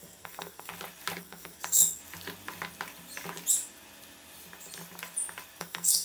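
A utensil stirring thick chicken siomai filling with starch in a stainless steel bowl: faint, irregular clicks and scrapes against the metal as the starch is worked in.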